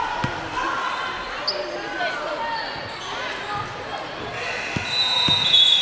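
Basketball dribbled on a hardwood gym floor amid a hubbub of players' and spectators' voices. A few bounces come close together near the end, along with a short, high, steady tone.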